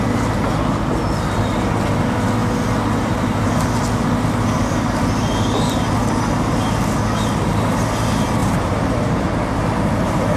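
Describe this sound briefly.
Hitachi crawler excavator's diesel engine and hydraulics running steadily under load as it digs and swings soil with its bucket.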